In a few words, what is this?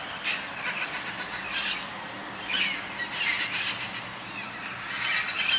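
parrot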